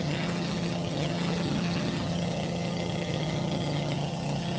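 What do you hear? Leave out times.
Needle gun (needle scaler) hammering steadily against rusty steel angle iron, chipping off old paint and rust. It makes a loud, continuous, rapid buzzing clatter.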